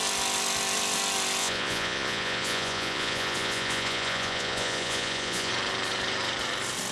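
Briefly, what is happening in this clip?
Moki 2.10 single-cylinder glow-fuel two-stroke model aircraft engine running on a test stand during break-in. It is a loud, steady drone whose pitch shifts slightly now and then.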